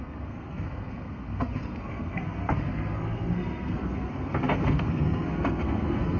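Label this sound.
tram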